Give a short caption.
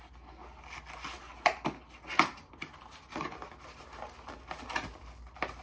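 Cardboard box and packaging being handled during an unboxing: scattered taps, knocks and light rustling.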